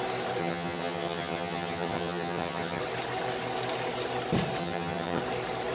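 A wooden spoon stirring mussels in a stainless steel pan, with one knock about four and a half seconds in and a quick run of shell-and-pan clatter near the end, over a steady machine-like hum.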